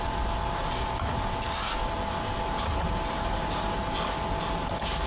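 A handful of soft computer clicks, one at a time with a quick double near the end, over quiet room tone with a faint steady hum.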